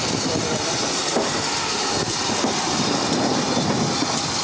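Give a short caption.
GWR 57xx-class 0-6-0 pannier tank steam locomotive running slowly past with its coaches, a steady hiss of steam over the rumble of the train, growing a little louder as it draws alongside.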